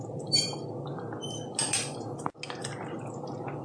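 A spoon clinking against a cooking pan while fresh cream is spooned into thick paneer butter masala gravy: a light ringing clink about half a second in, then a sharper double tap just under two seconds in and one more small tap. Faint wet dripping and plopping of the gravy lies underneath.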